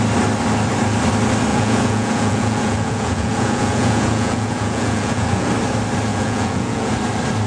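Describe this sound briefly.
Boat engine running steadily under way, an even drone that holds one pitch throughout, over a steady hiss.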